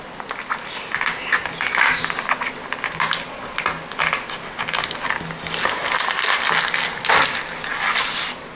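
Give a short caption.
Plastic bubble-wrap packaging crinkling and rustling as it is handled and cut open with side cutters, with scattered sharp clicks and snips.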